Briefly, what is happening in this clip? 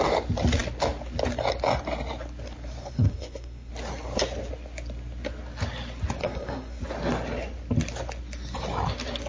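Leather Timberland boots rubbed hard against each other, one boot's toe and sole edge scraping back and forth over the other's worn-through toe: a rough rasping scrape of quick strokes in bouts with short pauses.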